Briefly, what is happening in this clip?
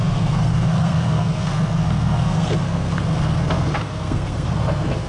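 Lifted Jeep Wrangler's engine running steadily at low revs as it crawls over boulders, with occasional knocks from the tyres and rocks.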